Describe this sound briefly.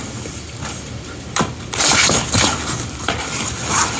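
A cat scrabbling in a cardboard pizza box: its paws and claws scratch and rustle the cardboard in several short bouts as it kicks and bats at a feather toy.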